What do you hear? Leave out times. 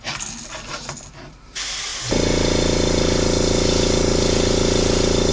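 An airbrush spraying black acrylic paint, driven by its small air compressor.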